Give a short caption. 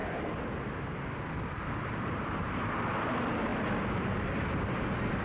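Motorway traffic: heavy trucks and cars passing at speed with a steady rush of tyre and engine noise.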